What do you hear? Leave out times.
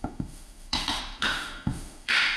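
Back of a metal spoon pressing and smoothing a sticky date-and-nut mixture into a glass dish.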